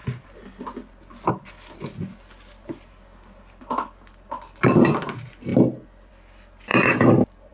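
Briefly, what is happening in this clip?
Flat screwdriver and steel parts of an antique cast-iron clothes iron clinking and scraping as rusted screws are worked loose from its handle bracket and base plate, in irregular sharp knocks with a few louder scrapes.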